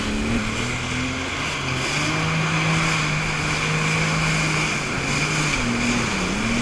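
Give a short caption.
Jet ski (personal watercraft) engine running under way, its pitch rising and falling and dipping sharply a few times as the throttle eases off and comes back on, over a constant hiss of wind and spray and a steady high whine.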